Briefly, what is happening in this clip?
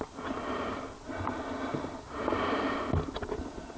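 Muffled sloshing of shallow sea water around a camera held at the surface, with a handful of sharp knocks and clicks from handling it.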